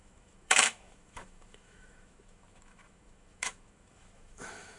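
Coins being handled: a sharp metallic clink a little under a second in, lighter clicks about half a second later and again near the four-second mark, then a short rustle near the end.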